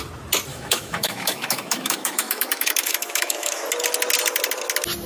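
Ratchet wrench clicking as bolts are worked inside a steel truck cab door. There are scattered clicks at first, then a quick run of many clicks from about two and a half seconds in, stopping shortly before the end.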